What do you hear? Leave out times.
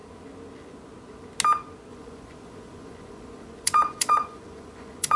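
Key beeps of an AnyTone 5888UV III mobile transceiver as its menu is stepped through.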